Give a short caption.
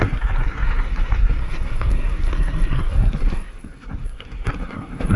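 A bike clattering and rattling over a rocky trail, with wind rumbling on the microphone.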